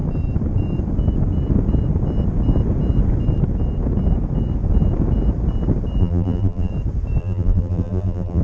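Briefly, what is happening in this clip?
Wind rushing over the microphone of a tandem paraglider in flight, swelling and easing, with a paragliding variometer's rapid high beeps sounding on and off; the beeping signals that the glider is climbing.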